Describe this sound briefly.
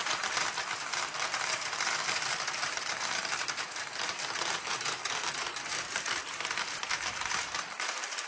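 Many glass marbles rolling and clattering down a clear plastic tube and a perforated-board ramp, a dense stream of clicks.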